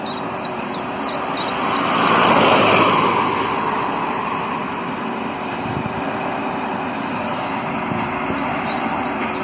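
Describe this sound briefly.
New Holland T7 tractor running steadily while pulling a New Holland BigBaler large square baler along a hay windrow, a constant engine and machinery hum.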